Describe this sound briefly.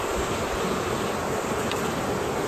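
Honey bees buzzing steadily at a hive entrance.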